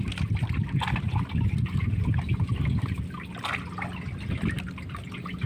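Water trickling and dripping off a wet gillnet as it is hauled and worked by hand over the boat's side, with irregular small knocks and rustles of the net being handled.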